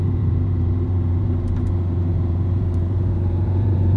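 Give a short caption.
Engine and road noise heard inside a moving vehicle's cabin.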